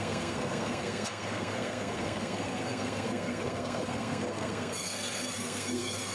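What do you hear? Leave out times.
Sawmill band saw and its machinery running with a steady loud noise and thin high whining tones.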